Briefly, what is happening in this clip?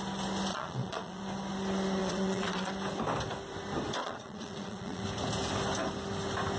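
Geesink GPM III rear-loader compactor on a Mercedes-Benz Econic refuse truck running its hydraulic compaction cycle: a steady hum from the hydraulics with cracking and knocking as general waste is crushed.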